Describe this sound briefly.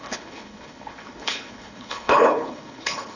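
Close-miked eating sounds: chewing and small clicks of chopsticks on dishes.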